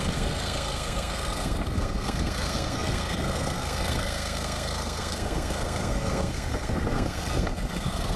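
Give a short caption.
Single-cylinder Weima diesel engine of a walk-behind rotary power weeder running steadily under load, its rear tines churning through soil.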